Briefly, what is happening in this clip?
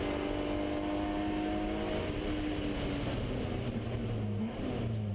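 BMW E36 M3 sedan's straight-six engine heard from inside the cabin on track, running hard.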